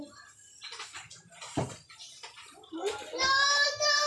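A young girl's wordless vocal sound, held on one steady high pitch for about a second near the end, after scattered rustling and a soft knock.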